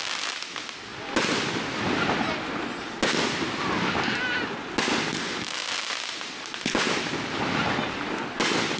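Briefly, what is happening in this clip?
Fireworks display.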